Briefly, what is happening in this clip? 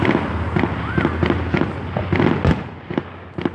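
Aerial fireworks display.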